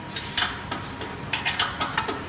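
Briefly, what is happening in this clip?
Hex key turning screws in the plotter's metal frame: a string of small, sharp metal clicks and ticks coming in irregular bunches.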